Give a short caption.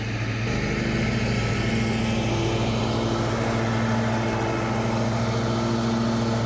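John Deere D155 lawn tractor's V-twin engine running at a steady speed as the tractor moves slowly forward.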